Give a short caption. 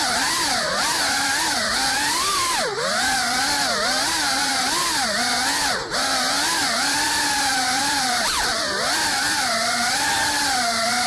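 GEPRC CineLog35 cinewhoop's four brushless motors and ducted 3.5-inch propellers whining in flight. The pitch swings up and down constantly as the throttle changes, and the sound dips briefly a few times.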